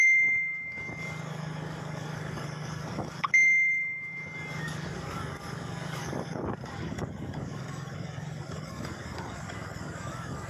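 Motorcycle engine running steadily while riding, with two loud, clear bell-like dings about three and a half seconds apart, each ringing out for about a second.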